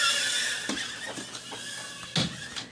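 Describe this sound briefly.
Micro quadcopter drone's tiny motors whining at a high pitch.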